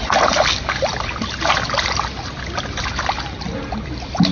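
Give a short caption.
Shallow muddy water splashing and sloshing as a bamboo plunge basket is worked into it and hands grope inside it for fish.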